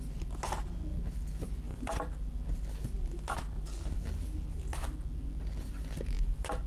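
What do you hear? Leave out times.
Pokémon trading cards being flicked through one by one in gloved hands: a light rustle of card stock.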